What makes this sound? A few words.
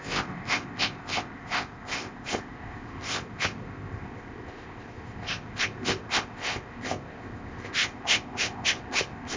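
sanding block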